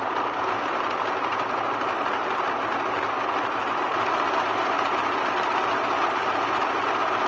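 A 3D-printed planetary gearbox and Turnigy SK3 6354 260 kV brushless motor driving a robot wheel at full speed, about 15,000 electrical RPM on a VESC controller. It makes a loud, steady mechanical whir.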